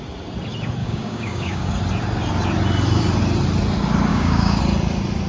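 A motor vehicle passing on the street: its rumble grows louder to a peak about three to four seconds in, then eases off.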